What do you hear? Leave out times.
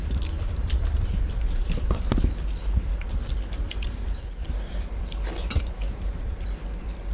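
Close-miked eating by hand: chewing and lip-smacking, with fingers mixing khichuri rice on steel plates, heard as many short irregular clicks and smacks over a steady low hum.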